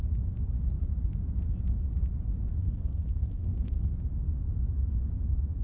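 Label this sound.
rumbling noise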